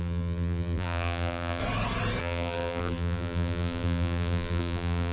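Engine-driven water pump running steadily with a constant low hum while dewatering the riverbed. About half a second in, a rushing, hissing noise joins it for roughly two seconds.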